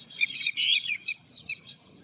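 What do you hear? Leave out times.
Red-wattled lapwing calling over and over.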